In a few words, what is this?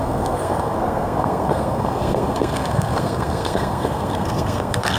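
plastic bag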